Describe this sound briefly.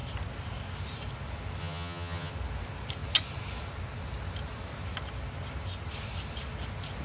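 2.5 mm hex driver turning small steel cap-head screws through a carbon-fibre arm into a brushless drone motor: a string of faint, irregular light clicks and scrapes.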